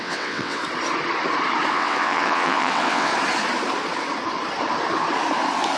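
A vehicle driving past on a wet road: tyre hiss that swells over about two seconds, holds, and fades at the end.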